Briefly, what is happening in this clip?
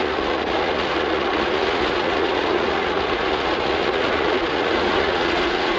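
Electric-motor-driven oil pumps of a hydraulic pumping station running with a steady mechanical hum. They supply pressure to the hydraulic loading actuators of an aircraft test rig.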